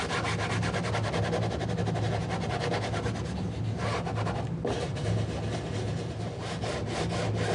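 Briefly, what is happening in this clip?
An ink pad rubbed back and forth along the edges of a patchwork vegan-leather and paper journal cover, inking them.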